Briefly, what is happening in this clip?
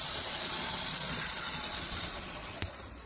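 Model diesel locomotive running around the track.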